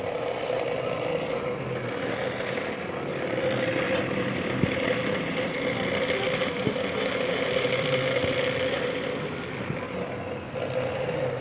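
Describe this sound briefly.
Electric grinder running steadily with its motor hum.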